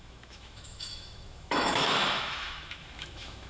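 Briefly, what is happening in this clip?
Metal tools and small parts clinking and clattering during hand work on a motorcycle.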